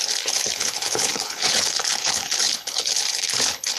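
Clear plastic wrapping on a tablet box crinkling and rustling as hands pull at it, in irregular crackles.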